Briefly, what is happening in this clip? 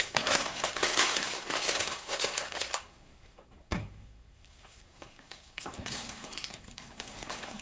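Crinkling and rustling of wrapping being handled.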